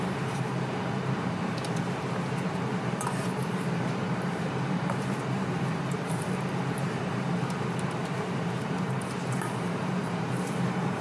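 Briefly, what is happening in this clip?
A metal spoon clinks and scrapes against a stainless steel mixing bowl as rice is mixed.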